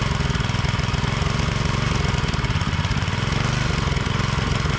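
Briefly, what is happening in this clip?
Small single-cylinder gasoline engine of a pressure washer running steadily.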